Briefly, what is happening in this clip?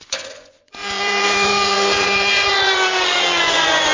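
A few scattered clicks and knocks.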